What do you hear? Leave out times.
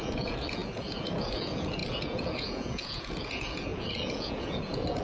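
Wind rushing over a DJI Osmo Action camera's microphone on a moving bicycle, heard as a steady low rumble despite the camera's wind reduction, with birds chirping faintly behind it.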